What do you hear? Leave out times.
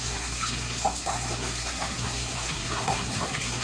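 Water trickling and dripping, with light ticks and small plinks over a steady low hum.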